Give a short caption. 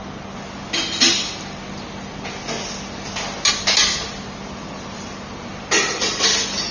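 Metal ladle clinking against a stainless-steel cooking pot while stew is ladled out.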